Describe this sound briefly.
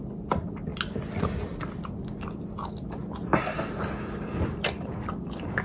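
A person chewing French fries close to the microphone, irregular small crunches and mouth clicks, over a faint steady low hum.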